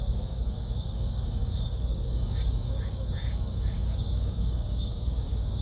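Steady chorus of outdoor insects chirping high and shrill, pulsing in a regular beat a little more than once a second, over a low background hum. A few faint short clicks come through about halfway.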